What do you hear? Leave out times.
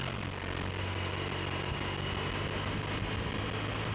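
BMW R1200RT's boxer twin engine pulling the motorcycle up through the gears, its pitch rising under throttle and dropping at each upshift.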